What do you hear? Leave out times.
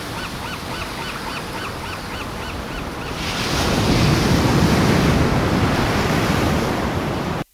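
Wind and rushing sea water aboard a sailboat in rough seas.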